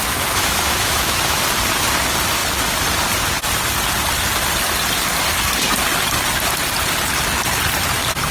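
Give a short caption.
Heavy rain falling, with storm runoff rushing over the ground and along a concrete drainage channel: a steady hiss of rain and running water.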